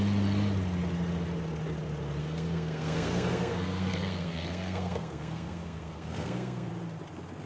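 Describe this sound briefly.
Jeep Cherokee engines revving up and easing off as they climb a dirt trail, the pitch rising and falling several times.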